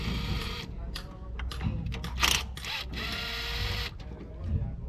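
Cordless drill-driver whirring in two short runs, one at the start and one about three seconds in, as it drives bolts on a diesel engine's valve cover. Metal clicks and clinks fall between the runs.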